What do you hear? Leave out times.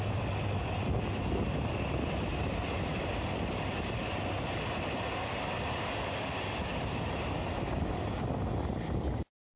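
Renfe class 333 diesel-electric locomotive passing.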